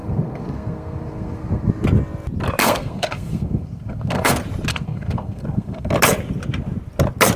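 Pneumatic nail gun firing four sharp shots, about one every one and a half to two seconds, starting about three seconds in, as it drives nails overhead into LP SmartSide engineered-wood panel siding.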